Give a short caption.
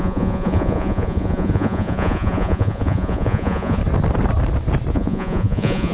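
Motorboat running at speed on open sea: heavy wind buffeting the microphone over the rush of the wake and the hull knocking on the waves.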